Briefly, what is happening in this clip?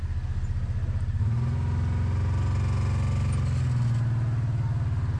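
Engine of a Kawasaki four-seat side-by-side working at low speed as it crawls up rock ledges, its pitch rising and falling several times with the throttle.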